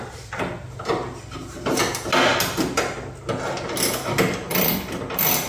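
Hand tool working a 10 mm bolt loose on a pop-up headlight bracket: a series of metallic clicks and knocks. There is one loud knock about two seconds in, and the clicks come thick and fast near the end.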